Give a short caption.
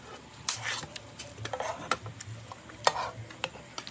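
Scattered light clicks and knocks of a plate and cutlery being handled while eating.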